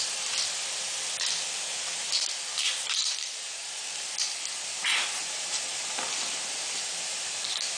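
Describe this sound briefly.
Yorkshire terrier playing with a small stuffed toy on a tile floor: a handful of short, scattered scuffs and taps of paws and toy against the tiles.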